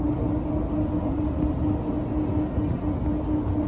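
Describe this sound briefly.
Skylink automated people-mover train running along its elevated guideway, heard from inside the car: a steady running rumble with a constant motor whine held at one pitch.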